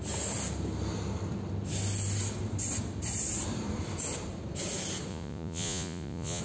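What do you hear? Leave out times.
Pen strokes on paper while sketching graffiti letters: about eleven short scratchy strokes in quick, uneven succession.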